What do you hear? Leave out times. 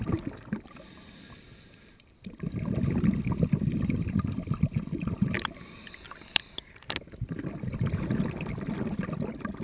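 Scuba diver breathing through a regulator underwater.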